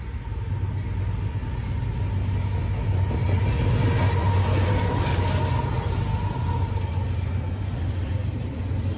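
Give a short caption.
BNSF freight train passing close by.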